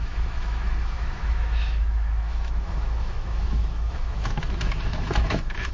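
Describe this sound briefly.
Clicks, knocks and scrapes of a car radio head unit being slid into the dashboard over its wiring.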